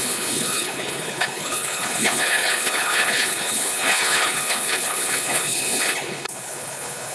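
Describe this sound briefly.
Horizontal metal-cutting band saw running and cutting steel rod.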